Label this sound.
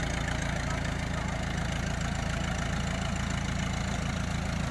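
tractor engine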